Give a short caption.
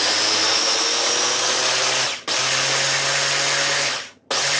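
Electric blender running in three bursts with short stops between, puréeing peaches with condensed milk. A few light clicks come before it starts.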